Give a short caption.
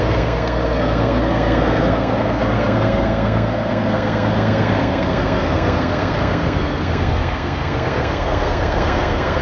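Diesel semi-truck engines running as the trucks pass slowly in a convoy. The low engine drone shifts in pitch as one truck gives way to the next.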